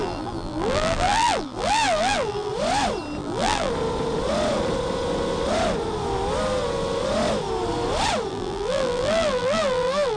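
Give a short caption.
FPV quadcopter's brushless motors (ZMX 2206 2300kv) spinning three-blade props, whining in a pitch that swoops up and down with each throttle change, with rushes of wind noise.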